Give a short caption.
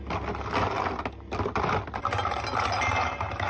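Empty clear plastic lip gloss tubes clattering and rattling against each other and a bowl as they are tipped and stirred by hand.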